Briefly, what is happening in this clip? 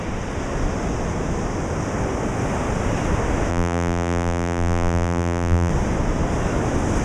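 Ocean surf: waves breaking and washing ashore in a continuous rush that gently swells and eases.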